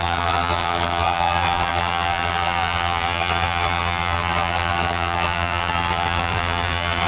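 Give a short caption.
Arena crowd ambience: a steady background of many distant voices with scattered shouts and calls, over a constant low hum.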